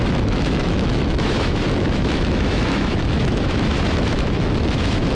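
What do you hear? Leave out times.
Loud wind noise on the microphone of a vehicle driving along a sandy dirt road, over the steady noise of its engine and tyres.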